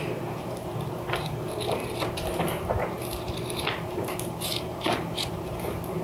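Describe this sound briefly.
Pages of a textbook being turned and flipped by hand: soft paper rustling with scattered sharp page flicks.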